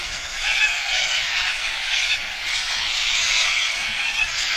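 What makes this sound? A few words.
birds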